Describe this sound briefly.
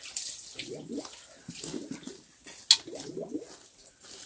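Small hand hoe chopping and scraping into dry, crumbly soil while a shallow trench is dug, with loose soil scooped by hand.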